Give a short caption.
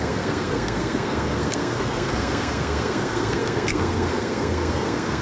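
A small mountain torrent rushing steadily.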